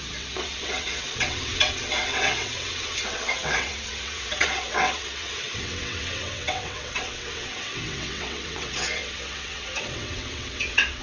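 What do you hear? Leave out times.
Chopped bottle gourd (lauki) sizzling in oil in an open metal pressure cooker, while a metal spatula stirs and scrapes it with frequent sharp clinks against the pot.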